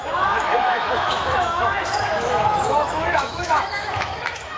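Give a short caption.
A basketball being dribbled and bouncing on a wooden gym floor during live play. Shoes squeak and players call out, echoing in the hall.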